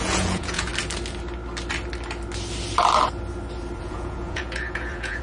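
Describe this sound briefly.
Small clicks and knocks of a plastic vacuum flask and ceramic mug being handled on a counter.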